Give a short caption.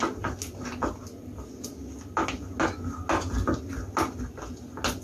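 Chopsticks stirring and beating minced meat paste in a ceramic bowl.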